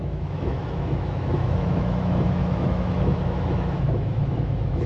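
Semi truck's diesel engine running steadily, with road noise, heard inside the cab.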